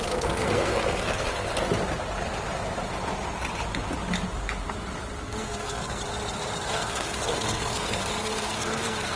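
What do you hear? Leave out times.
Steady hum of a DJI Mavic Pro quadcopter's propellers, one tone that wavers slightly in pitch, over gusty wind rumble on the microphone and a few faint clicks.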